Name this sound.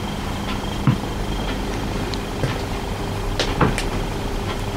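room tone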